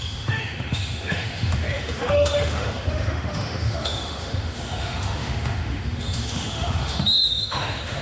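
Basketball bouncing on a hardwood gym floor during play, with scattered shouts from players and spectators in an echoing gym. A short, sharp high-pitched sound comes about seven and a half seconds in.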